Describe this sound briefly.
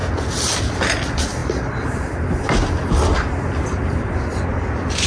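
Hookah parts and hose being handled and fitted together: scattered light clicks and knocks of metal and plastic.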